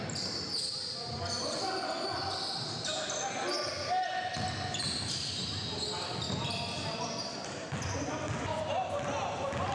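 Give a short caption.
Live sound of a basketball game in a large gym: players' voices echoing, the ball bouncing on the hardwood floor, and short high squeaks.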